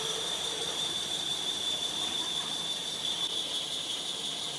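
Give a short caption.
Metal lathe turning an engine cylinder sleeve, the cutting tool giving a steady high-pitched squeal over the hiss of the cut.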